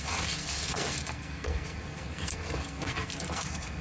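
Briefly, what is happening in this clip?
Plastic packaging crinkling as bagged model-kit parts are handled.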